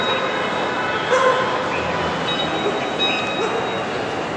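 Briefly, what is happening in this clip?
Crowd chatter echoing through a large airport terminal hall.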